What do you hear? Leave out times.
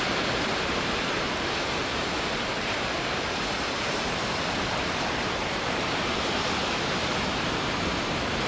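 Ocean waves breaking and washing up a sandy beach in a continuous, even rush of surf.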